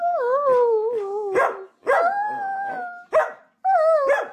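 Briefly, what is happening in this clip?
Samoyed dog 'talking': wavering, sliding woo-woo howls mixed with about six sharp barks, some running straight on into a held howl. Demand barking for treats.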